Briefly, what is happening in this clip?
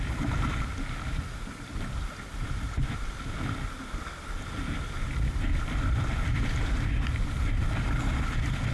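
Kayak being paddled: paddle blades splashing and water moving past the hull, with wind rumbling on the microphone.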